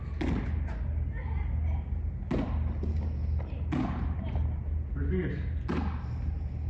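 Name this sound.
catcher's mitt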